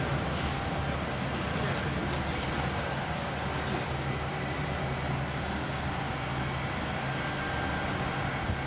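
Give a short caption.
Turbofan engines of an airliner taxiing at low power: a steady, even engine noise with a faint high whine over it.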